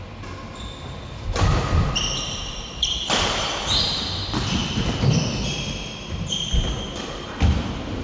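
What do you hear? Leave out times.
Badminton doubles rally on an indoor mat court.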